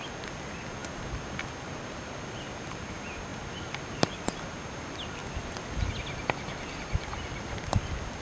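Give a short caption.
Outdoor ambience.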